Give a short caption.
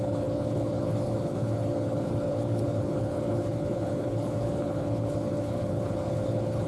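Steady mechanical drone holding a couple of constant low tones throughout.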